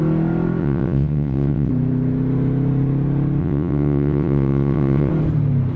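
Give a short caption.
2013 Subaru WRX's turbocharged flat-four engine, heard from inside the cabin, accelerating hard.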